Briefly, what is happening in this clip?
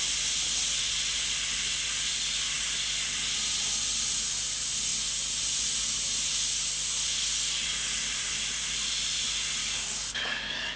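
Iwata gravity-feed airbrush spraying paint.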